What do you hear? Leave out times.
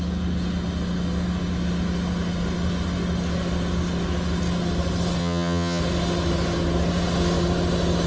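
Bulldozer's diesel engine running with a steady, constant drone.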